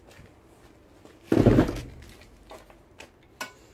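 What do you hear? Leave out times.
Hand tools rattled in a metal cantilever toolbox: spanners and screwdrivers clattering and clinking in separate bursts as a hand rummages through the trays.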